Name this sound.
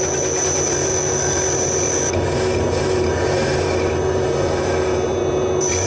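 lathe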